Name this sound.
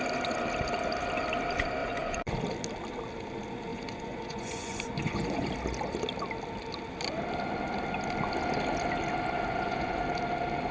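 underwater scooter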